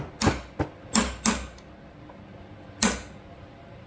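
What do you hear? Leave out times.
Quick runs of hammer taps on the steel spindle and quill of a Rockwell-Delta drill press as it is put back together with new spindle bearings.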